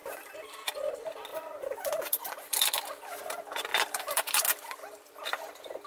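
Small metal clicks and scraping of a wrench on the spark plug of a McCulloch Pro Mac 700 chainsaw as the plug is worked loose, with a run of sharp clicks in the middle.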